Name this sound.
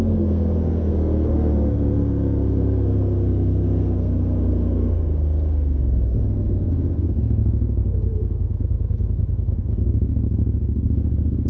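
UTV engine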